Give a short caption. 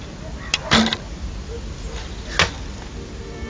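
A bow shot.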